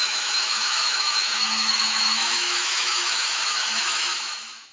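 Grinder with a flap wheel running against steel, knocking down welds on square steel tube: a steady high whine over a grinding hiss, fading out about four and a half seconds in.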